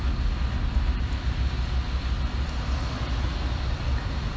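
Wind and rain in a thunderstorm: a steady low rumble with an even hiss over it, with no break.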